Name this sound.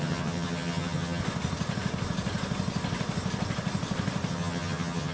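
engine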